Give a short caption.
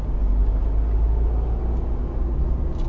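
Steady low rumble of a Tata Tiago hatchback's engine and tyres, heard from inside the cabin while it drives in slow city traffic.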